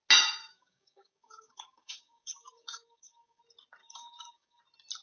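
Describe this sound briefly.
Scattered small clicks of a fork on a plate.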